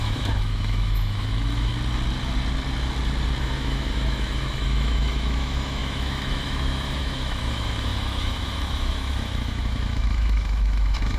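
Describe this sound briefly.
ATV engine running steadily under the rider, its pitch shifting a little with the throttle.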